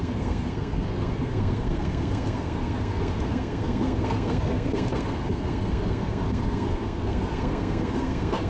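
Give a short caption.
Passenger train running along the track, heard from the window of a coach: a steady rumble with clickety-clack of the wheels on the rails.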